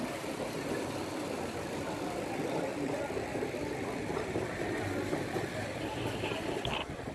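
Indistinct chatter of a crowd of guests, a steady murmur of many voices with no single speaker standing out.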